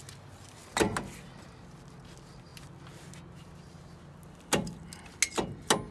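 Metal knocks and clicks of a brake caliper being fitted back over new pads onto its bracket: one sharp knock about a second in, then several quick knocks and clicks near the end.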